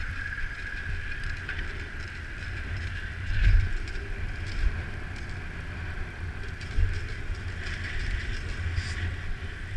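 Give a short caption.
Mountain bike rolling along city pavement: a steady tyre hum with wind rumbling on the microphone.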